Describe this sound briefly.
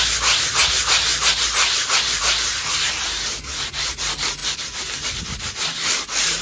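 Wet foam block rubbed over fresh render on a block wall in quick, rhythmic back-and-forth strokes, a steady scraping hiss: floating the render to flatten and smooth its finish.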